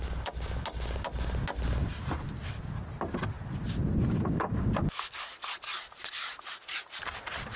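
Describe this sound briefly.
Hammer blows on timber, driving nails and a steel timber staple into wooden beams, in runs of quick, sharp strikes with wood-working noise between them.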